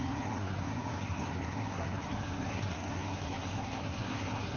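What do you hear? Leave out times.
Boat's engine running steadily at constant speed, an even, unchanging hum with a strong low note.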